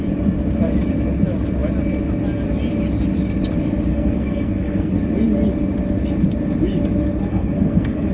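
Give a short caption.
Steady low rumble of a Thalys TGV high-speed train running at speed, heard inside the passenger car, with passengers talking in the background.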